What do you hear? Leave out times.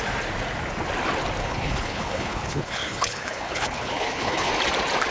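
Shallow sea water lapping and trickling steadily.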